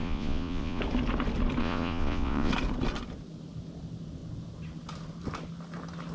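Footsteps crunching through dry fallen leaves on a woodland trail, a dense run of crackles and rustles. About three seconds in it drops to a quieter stretch with a few light clicks and a faint steady hum.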